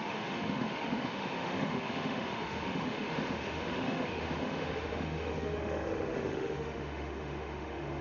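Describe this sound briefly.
Humsafar Express passenger coaches running past at speed.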